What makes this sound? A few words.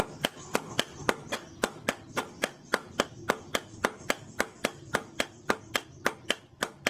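forging hammer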